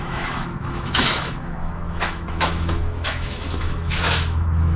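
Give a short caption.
A plastic spatula scrapes and smears waterproofing compound over a wall around tap fittings.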